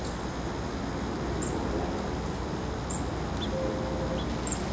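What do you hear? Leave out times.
Small songbirds giving short, very high-pitched chip calls, about six in all.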